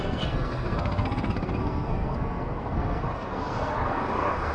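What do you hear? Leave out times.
Wind rushing over the microphone of a camera riding along on a bicycle, with road and traffic rumble.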